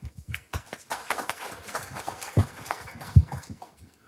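A small audience applauding: scattered claps that thicken into brief applause, then die away just before the end. Two low thumps stand out near the end.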